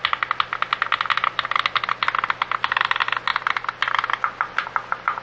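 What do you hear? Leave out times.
Fast typing on a lubed and assembled TX66 custom keyboard, a dense run of key clicks.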